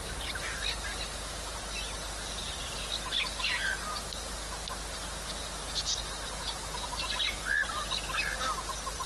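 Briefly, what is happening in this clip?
High chirping animal calls in three short bouts, each sliding down in pitch, over a faint steady outdoor background.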